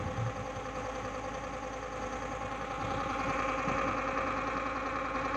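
A toy mini blender's small electric motor running with a steady whir. It grows louder about halfway through.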